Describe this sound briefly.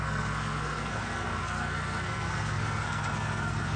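Pressure washer running steadily as its positive-displacement pump is loaded to build water pressure in an air compressor tank for a hydrostatic test.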